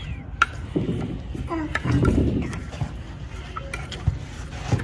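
A plastic spoon stirring chopped spinach and ground spices in a plastic bowl: soft scrapes and scattered light clicks, the sharpest about half a second in. A voice is faintly heard in the background around the middle.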